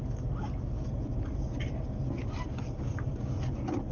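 Cardboard laptop box being handled and opened: scattered light scrapes and taps of the cardboard, with a louder knock about four seconds in, over a steady low hum.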